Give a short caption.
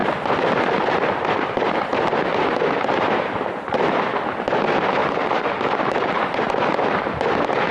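Fireworks crackling: a dense, unbroken mass of rapid sharp pops from many crackling effects going off together.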